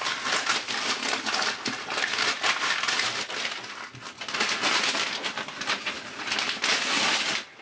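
Brown kraft wrapping paper being torn open and crumpled by hand as a package is unwrapped: dense, continuous crackling and rustling, with a brief lull about three and a half seconds in and another near the end.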